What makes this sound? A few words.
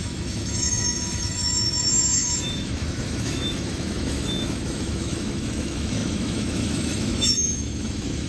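freight train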